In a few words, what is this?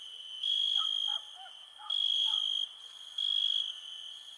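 cricket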